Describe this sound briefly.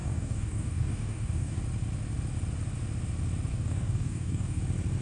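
Motorcycle engines running steadily at low parade speed, a continuous low rumble from the touring bike carrying the camera and the bikes around it, with wind rushing over the microphone.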